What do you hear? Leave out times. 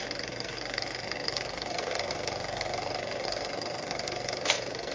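Film projector running.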